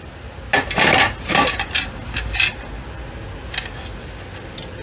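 A few clicks and clatters of hard plastic and metal parts being handled on a workbench, the loudest cluster about a second in and single clicks up to about four seconds in.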